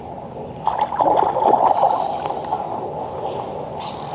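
Water splashing and gurgling as a hooked luderick (blackfish) struggles at the surface beside a kayak. It is loudest from about one to two seconds in, and a short high hiss comes near the end.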